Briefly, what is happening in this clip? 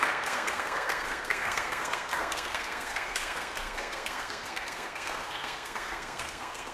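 Audience applauding.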